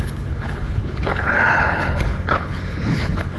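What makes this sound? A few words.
footsteps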